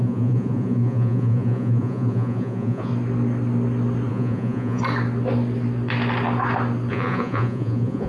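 Cooking oil poured into a hot nonstick frying pan gives a few short spells of faint crackle, a little past halfway through, over a steady low hum.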